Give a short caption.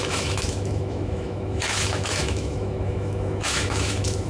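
Small plastic bag of sesame seeds crinkling in short, irregular rustles as it is handled and shaken over the dough, over a steady low hum.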